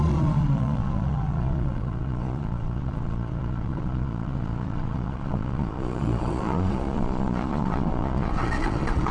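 Single-cylinder dual-sport motorcycle engines idling steadily. About two-thirds of the way through, a passing train adds a rushing noise over the idle.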